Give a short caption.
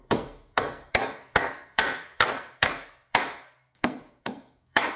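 Nails being driven into wooden wall studs and a sill plate by a pneumatic framing nailer and a hammer.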